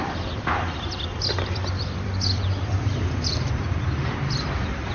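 Small birds chirping: short, high, falling chirps about once a second, over a steady low hum.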